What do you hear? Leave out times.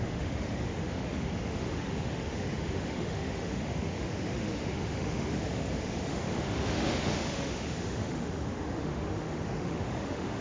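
Ocean surf breaking and washing on a beach, a steady rush with wind on the microphone.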